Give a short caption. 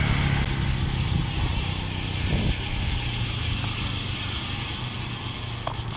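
Wind and tyre rush from a road bike coasting downhill.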